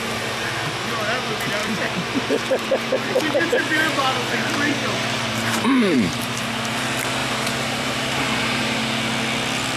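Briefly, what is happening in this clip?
Indistinct voices at intervals over a steady low hum of vehicle engines and road traffic.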